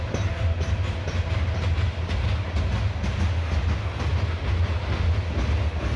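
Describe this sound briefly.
Loaded CSX coal hopper cars rolling past close by: a steady low rumble of steel wheels on rail, with scattered clicks and clacks as the wheels cross rail joints.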